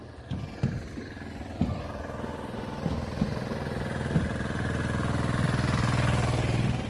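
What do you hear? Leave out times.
The engine of a small open farm utility vehicle runs as it drives past.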